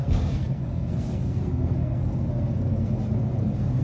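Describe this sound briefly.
City bus's engine and transmission running as the bus drives, heard from inside the passenger cabin: a steady low drone with a fainter whine above it and occasional rattles and clicks. The uploader says it doesn't sound right and suspects an engine or gearbox issue.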